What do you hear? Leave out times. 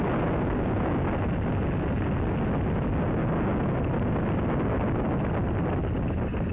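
Motorcycle riding noise picked up by a bike-mounted camera: the engine running steadily under dense wind rumble on the microphone, loud and unbroken.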